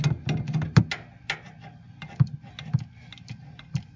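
Hand grease gun being worked, forcing grease into the gearbox atop a fifth-wheel landing gear leg: a string of irregular clicks and clacks, roughly two a second, the loudest about a second in.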